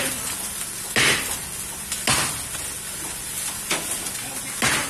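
Insects dry-roasting in a steel wok over a wood fire: a faint steady sizzle broken by sharp pops about once a second, five in all.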